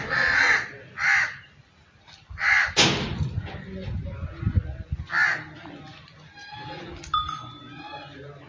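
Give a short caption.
Crows cawing.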